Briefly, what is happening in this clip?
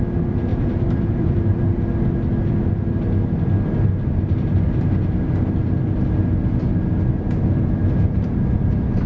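Scania K310UB bus under way, heard from on board: its 8.9-litre five-cylinder Scania DC9 diesel and ZF Ecomat six-speed automatic run with a steady rumble of engine and road noise and a whine.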